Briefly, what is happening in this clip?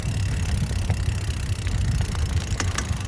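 Mountain bike riding down a trail: low rumble of tyres and wind on the microphone, with scattered light clicks and rattles from the bike.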